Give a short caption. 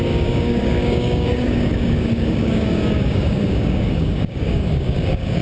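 Kawasaki Ninja 1000's inline-four engine pulling hard on a racetrack, its revs falling and climbing in two long sweeps through the corners, under loud wind rush on the bike-mounted camera.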